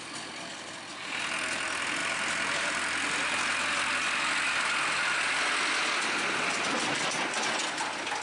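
CASE tractor's diesel engine running as it drives past close by, pulling a loaded trailer. It grows louder about a second in, then stays steady.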